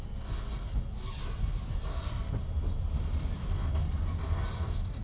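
Steady low rumble of a car driving in city traffic: engine and tyre noise on the road surface.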